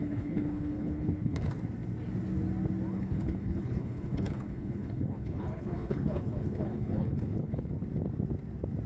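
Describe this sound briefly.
Bus running at speed on the road: steady engine and road noise with wind rushing past the side window.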